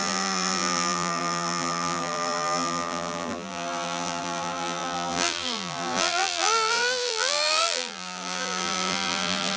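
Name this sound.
nitro RC engine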